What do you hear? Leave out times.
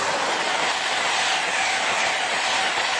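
Express passenger train passing close at speed.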